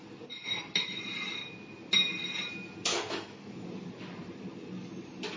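A metal spatula scraping and clinking against a steel cake turntable while smoothing whipped cream frosting. There are two ringing metallic scrapes about a half and two seconds in, then a sharp clink and a lighter one near the end.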